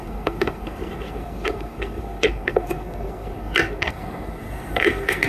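Hard plastic toy parts clicking and tapping as wheels are pressed onto a toy cart's plastic axle pegs: scattered sharp clicks, the loudest about four seconds in, with a quick run of clicks near the end.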